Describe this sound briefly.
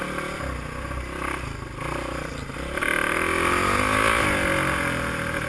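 Honda XR200 dirt bike's four-stroke single-cylinder engine revving up and down as the bike is ridden hard along a bumpy trail. Sharp knocks and clatter cut in over it.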